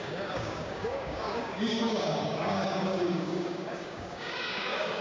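People's voices talking in a large, echoing hall.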